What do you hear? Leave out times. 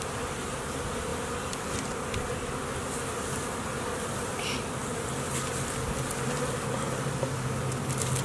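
Honey bees buzzing around an open hive in a steady low hum, many of them in the air after being shaken out of a nuc box.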